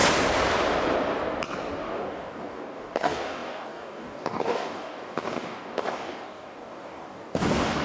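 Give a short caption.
Homemade aerial firework shells bursting overhead.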